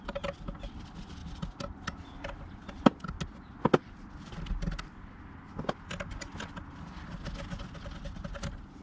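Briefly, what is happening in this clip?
Hand tools and metal parts clicking and clinking irregularly as an ABS pump unit is worked loose and removed from a car's engine bay.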